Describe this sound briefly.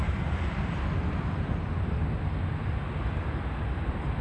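Jet airliner's engines: a loud, continuous rumble.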